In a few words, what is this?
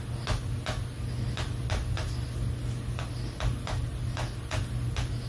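oil pastel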